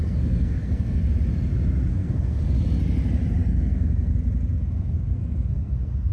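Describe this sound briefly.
Many police motorcycles riding slowly past one after another, their engines running together in a steady low rumble.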